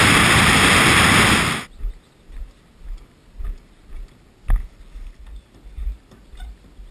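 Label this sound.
outboard motor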